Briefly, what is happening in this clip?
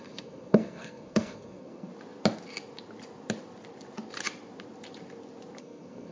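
Metal spoon stirring and lifting slime on a paper plate, with a dozen or so irregular sharp clicks and taps.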